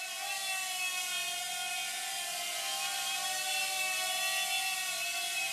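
Mini quadcopter drone's propellers and motors whining steadily in flight, the pitch dipping and rising slightly as the thrust changes.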